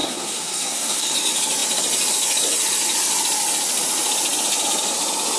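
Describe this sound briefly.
G-scale garden-railway model steam locomotive running with its carriages: a steady hiss of steam and a quick chuffing, with the wheels rattling over the track.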